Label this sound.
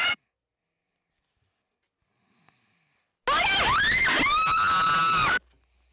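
child scream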